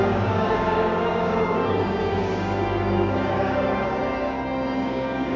Sainte-Geneviève Church, Bordeaux, France - Catholic Christmas mass
Very end of a catholic mass for Christmas.
[Tech.info]
Recorder : Tascam DR 40
Microphone : internal (stereo)
Edited on : REAPER 4.54
24 December 2013